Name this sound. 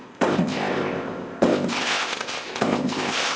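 fireworks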